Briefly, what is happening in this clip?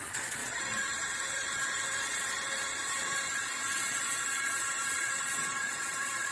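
Dough sheeting machine running.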